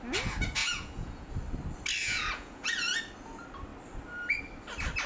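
Alexandrine parakeet giving a run of harsh, rasping squawks: about six separate calls, some short and some with sharp up-and-down pitch sweeps.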